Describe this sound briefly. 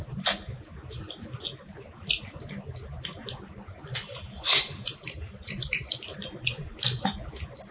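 Close-up eating sounds: scattered wet smacks and clicks of mouths chewing fish curry and rice, irregular.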